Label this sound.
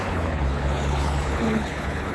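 road traffic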